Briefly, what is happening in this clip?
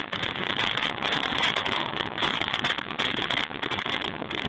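Ground fountain firework spraying sparks: a steady, loud hissing crackle packed with rapid small pops.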